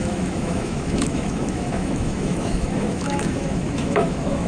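Pot of fish sinigang broth simmering: a faint, steady bubbling crackle with scattered small ticks, and one sharp click about four seconds in.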